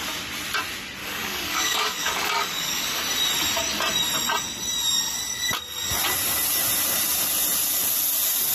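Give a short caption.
Aluminium curtain-wall multi-head drilling machine at work: a series of sharp metallic knocks and clacks as the aluminium profile is loaded and clamped.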